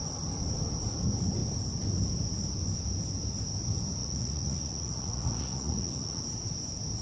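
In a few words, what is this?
thunder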